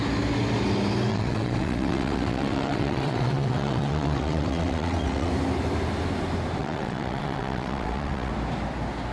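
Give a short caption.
Road traffic at a busy city intersection: cars and trucks driving through.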